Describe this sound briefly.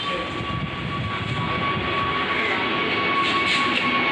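Jet airliner flying over.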